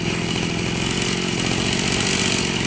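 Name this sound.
brush cutter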